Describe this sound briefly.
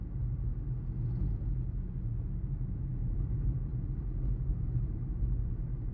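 Steady low road rumble of a car cruising at city speed, heard from inside the cabin.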